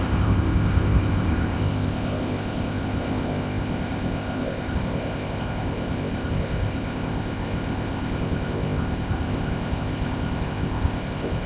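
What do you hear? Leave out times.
Transit bus under way, heard from inside the cabin: a steady low engine and road rumble, with a faint whine that slides slowly in pitch as the speed changes.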